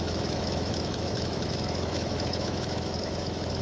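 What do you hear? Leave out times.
Lawn mower's small engine running steadily close to the microphone, loud and even throughout.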